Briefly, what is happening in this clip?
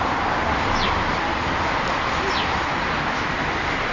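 Steady outdoor night ambience, a low even hiss.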